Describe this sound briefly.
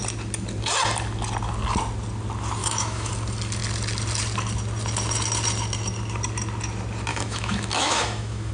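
Small plastic toys and containers handled and opened by hand.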